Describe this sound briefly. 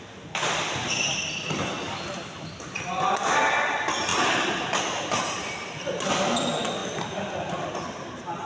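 Doubles badminton rally in a reverberant sports hall.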